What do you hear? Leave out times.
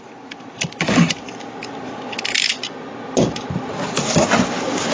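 Utility knife slitting packing tape on a cardboard box, and the box flaps being worked open: irregular scrapes, rustles and sharp knocks.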